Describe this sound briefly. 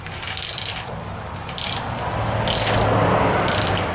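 Hand socket ratchet clicking in short, irregular spells as it tightens the rocker-arm adjusting nuts on a Chevrolet 350 small-block, taking the slack out of the pushrods.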